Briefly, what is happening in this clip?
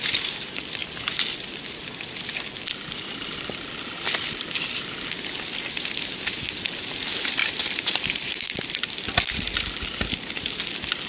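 Small campfire of dry twig kindling and a grass-and-birch-bark tinder bundle crackling.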